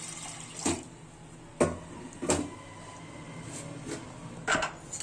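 Metal utensils clanking against each other and the counter: four sharp knocks spread over a few seconds, as a steel vessel and an aluminium pressure cooker are handled after water has been poured over soaked chana dal. A short pour of water may be heard at the very start.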